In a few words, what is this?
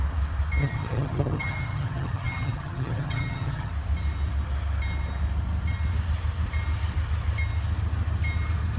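diesel locomotive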